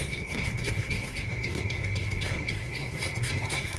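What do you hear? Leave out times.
Small plywood miniature truck cab parts knocking and clicking lightly as they are handled and fitted together.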